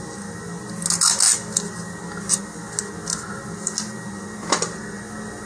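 A short strip of masking tape torn off, a brief ripping burst about half a second in, followed by a few light clicks and taps of handling.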